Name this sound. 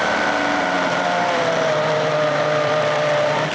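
blender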